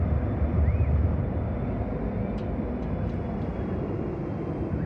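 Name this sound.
diesel locomotive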